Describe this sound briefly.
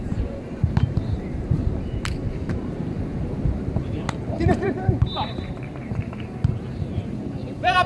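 Beach volleyball in play.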